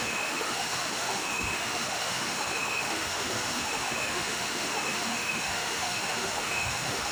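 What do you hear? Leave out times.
Small waterfall splashing steadily into a rocky stream pool.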